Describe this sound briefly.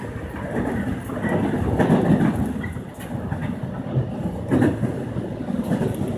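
Korail Line 1 resistance-controlled electric multiple unit (the 1x70 set) running on the rails, a steady rumble with the clickety-clack of its wheels over rail joints.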